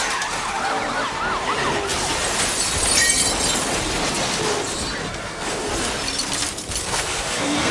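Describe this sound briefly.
Movie car-chase sound mix: police sirens wailing over vehicle noise.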